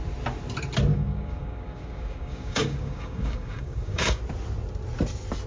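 Steady low rumble of a moving sleeper train heard inside its compartment, with several sharp clicks and knocks, the loudest about a second in.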